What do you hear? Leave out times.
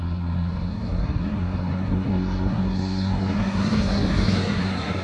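Heavy diesel truck engine, a Western Star tractor pulling loaded multi-axle trailers, running under load. Its note drops and rises several times, with tyre and traffic noise underneath.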